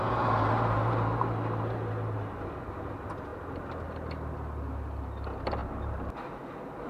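A Ford Ranchero pickup's engine running, with road noise, as it drives slowly along a street, heard from inside the cab. The low engine hum stops abruptly near the end, followed by a few light clicks.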